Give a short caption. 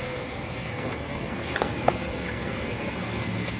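A steady low mechanical hum, with about five light sharp taps of a brush against the metal of a bare four-cylinder engine block as it is worked around inside the cylinder bores.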